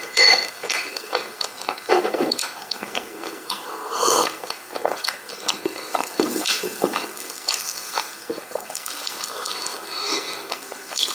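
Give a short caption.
A man chewing and eating thin pancakes (blini) with strawberry jam.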